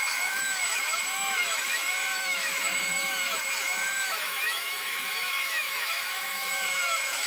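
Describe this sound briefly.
CNC milling machine cutting an aluminium cylinder-head blank with an end mill.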